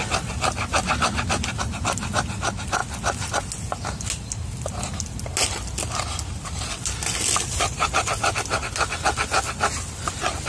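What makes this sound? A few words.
knife scraping wood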